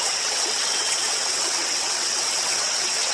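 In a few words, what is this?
noise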